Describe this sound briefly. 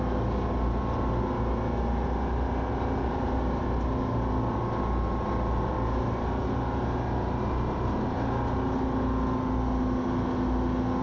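Koehring 440 dragline's engine running steadily and loud under load through a dig cycle, heard from inside the operator's cab.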